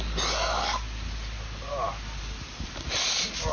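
A man clearing his throat with a harsh, rasping cough about half a second in, then a short groan, then a hissing breath near the end, from the burn of a Carolina Reaper chili.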